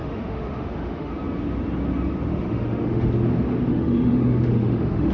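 City traffic with a motor vehicle's engine hum that grows louder from about one and a half seconds in, over steady low traffic noise.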